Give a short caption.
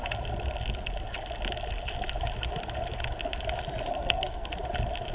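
Muffled underwater water noise heard through an action camera's waterproof housing: a steady rush with a low rumble and many small scattered clicks.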